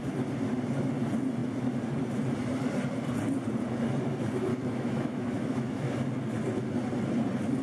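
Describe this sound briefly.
Empty double-deck car-transporter freight wagons rolling past on the rails: a steady rumble of wheels on track with a few light clicks.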